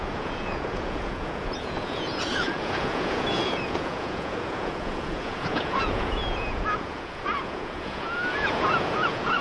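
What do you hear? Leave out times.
Sea surf and wind with birds calling over it.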